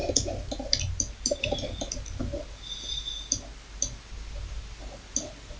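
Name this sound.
computer mouse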